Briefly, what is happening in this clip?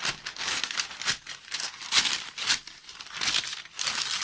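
Newspaper crinkling and tearing in irregular bursts as a wicker-based decoration, stuck to it with glue, is peeled off.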